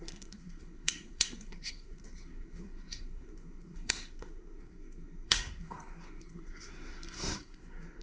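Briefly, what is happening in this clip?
Scattered small clicks and scrapes of a utility knife blade shaving the plastic limiter caps off the high and low mixture screws of a Husqvarna 353 chainsaw's carburetor.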